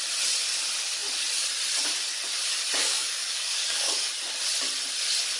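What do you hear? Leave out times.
Chopped tomato sizzling in hot oil and ghee with fried onions in a metal kadhai, a spoon stirring it and scraping the pan in short strokes now and then.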